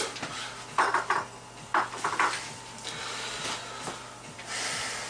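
A few sharp clinks of small metal parts, one about a second in and a quick cluster around two seconds, as screws are handled while the CDJ deck is put back together; then a soft rustle about five seconds in.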